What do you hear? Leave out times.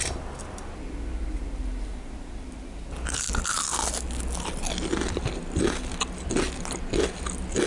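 Someone biting into a crispy breaded onion ring: a few light crackles.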